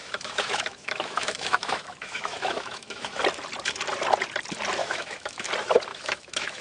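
Hands mixing cut stingray pieces with spice powders, salt and tamarind water to marinate them: wet, irregular squishing and sloshing.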